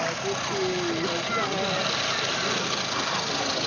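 Indistinct voices talking at a distance over a steady hiss.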